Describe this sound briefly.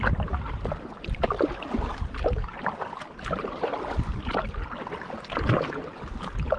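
Kayak paddle strokes through calm water: the blades dip and pull, and water trickles and drips off them in an uneven patter.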